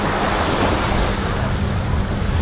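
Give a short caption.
Small Gulf waves washing up onto a sandy beach.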